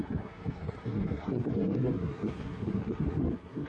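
Wind buffeting the camera microphone in irregular gusts, a loud low rumble.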